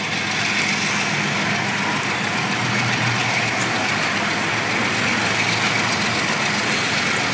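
Crude-oil tank cars of a Canadian Pacific freight train rolling past on the track below: a steady rumble of steel wheels on rail.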